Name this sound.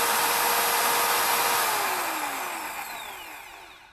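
hammer drill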